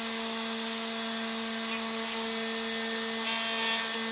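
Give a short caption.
Homemade CNC router carving a block of candle wax: the spindle motor runs with a steady whine while the engraving bit cuts, the tone dipping slightly now and then as the cut changes.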